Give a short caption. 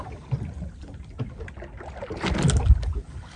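Water slapping and lapping against the hull of a small drifting fishing boat in irregular bursts, with wind buffeting the microphone.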